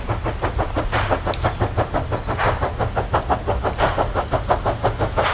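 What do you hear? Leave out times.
Steam locomotives working hard on a heavy coal train, one at the head and one pushing at the rear, with rapid rhythmic exhaust chuffs over a low rumble. The sound grows louder as the train comes closer.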